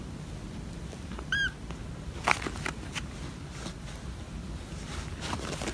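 Two kittens play-wrestling: one brief high squeak from a kitten about one and a half seconds in, then soft scuffling and scratching of small paws and claws on fabric in two short flurries.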